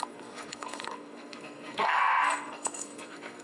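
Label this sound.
dog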